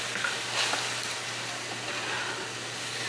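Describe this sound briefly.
A whole red bell pepper sizzling on a hot ridged grill pan as it is turned with wooden chopsticks.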